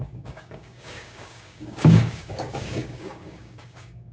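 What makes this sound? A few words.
handling objects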